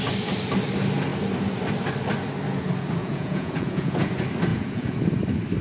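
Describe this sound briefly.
CFR Class 41 electric locomotive approaching and passing close by.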